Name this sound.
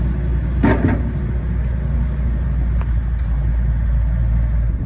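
excavator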